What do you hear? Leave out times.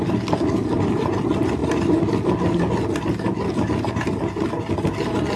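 Wire whisk stirring a thin milk, banana and melted-ghee mixture in a glass bowl: a steady swishing.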